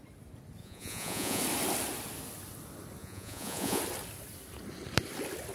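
Small sea waves washing at the shore, with wind on the microphone, swelling twice. A single sharp click near the end.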